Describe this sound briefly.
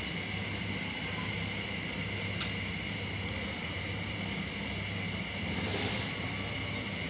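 Steady trilling chorus of night insects, with a low hum underneath.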